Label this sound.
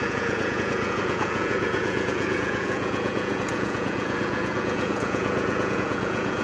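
scooter engine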